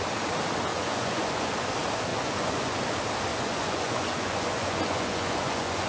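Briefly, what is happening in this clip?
Steady rush of a small creek waterfall, water tumbling over rocks.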